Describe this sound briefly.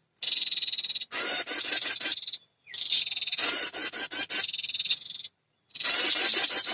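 Bird-lure recording of a female perenjak, a small songbird, calling to draw males.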